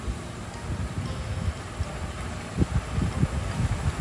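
Gas stove burner flame rumbling low and steady under a covered cast-iron pan, with a few soft knocks about three seconds in.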